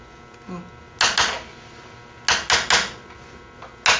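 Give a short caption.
A man coughing and hacking repeatedly in short, harsh bursts, as if something he ate is caught in his throat.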